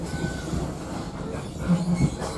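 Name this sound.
train wheels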